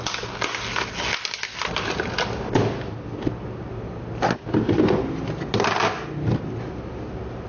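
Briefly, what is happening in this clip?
Irregular clicks and knocks of hands handling gear on a wooden tabletop: cables and plastic parts rattled in a plastic tub and items set down on the table. A faint low hum runs underneath.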